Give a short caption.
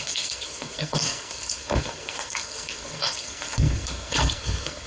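Hands kneading bread dough in an enamel basin.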